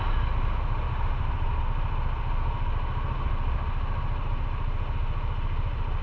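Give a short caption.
Motorcycle engine idling steadily while stopped in traffic.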